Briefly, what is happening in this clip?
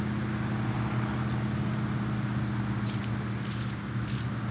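Traxxas TRX-4M small-scale RC crawler's electric motor and gears humming steadily as it crawls over a pile of broken tiles, with the shards clinking and scraping under its tyres.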